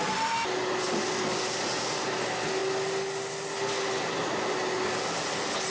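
A shop vacuum runs steadily, sucking drilled-out rotten wood and sawdust from inside an aluminum boat's transom through its hose. The higher whine of a power drill stops about half a second in.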